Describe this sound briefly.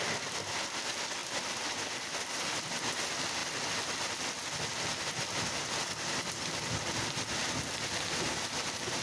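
Hail mixed with rain falling on asphalt and brick paving: a dense, steady hiss of countless small impacts.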